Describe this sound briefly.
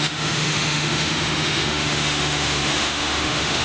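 John Deere 1025R compact tractor's three-cylinder diesel running steadily as it tows a Sweep-All sweeper, whose rotating brush sweeps grit and gravel off pavement.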